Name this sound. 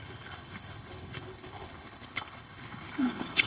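monkey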